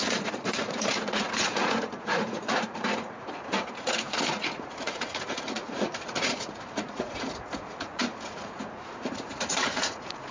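Thin sheet-metal panels of a folding ultralight wood stove clicking and clinking as they are slotted together into a box. The sharp clicks come in irregular runs, thick through the first half and sparser after.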